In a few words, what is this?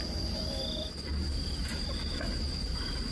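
insects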